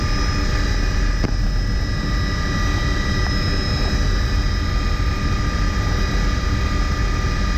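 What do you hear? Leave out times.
Helicopter in flight.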